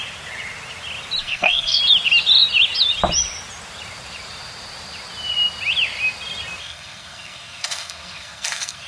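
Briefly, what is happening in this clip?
Woodland birdsong: small birds singing in short chirping phrases that come and go.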